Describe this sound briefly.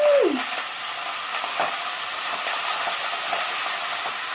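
Cabbage and shirasu sizzling steadily as they stir-fry in garlic oil and soy sauce in a frying pan.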